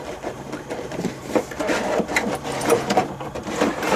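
Cardboard and plastic packaging being handled: irregular rustling, scraping and light knocks, with a louder crackle about four seconds in.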